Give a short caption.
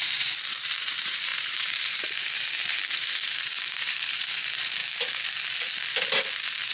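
Beef steak sizzling on a hot iron griddle plate over a campfire: a steady high hiss of fat and juices frying, with a few sharp pops.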